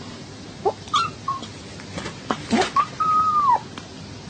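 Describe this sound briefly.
Kitten making a run of short, high, bending mews and murmurs while eating dry kibble, with clicks of chewing between them.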